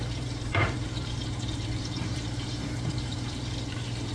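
Sausages frying in oil in a stainless steel pan, a steady sizzling hiss, with one sharp knock about half a second in.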